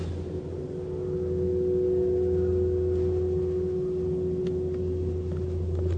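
A steady, pure ringing tone at two pitches, swelling about a second in and fading near the end, over a constant low hum, with two faint clicks late on.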